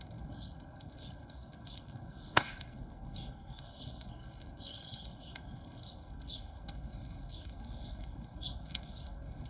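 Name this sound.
wood fire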